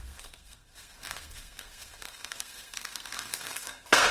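Packaging crinkling and rustling as a stapled rod shipping tube is worked open by hand, with a sudden loud rip about four seconds in.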